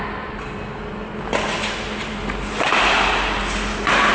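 Badminton racquets striking a shuttlecock during a rally: three sharp hits about a second and a half apart, the last two loudest, each leaving a short echo in the large hall.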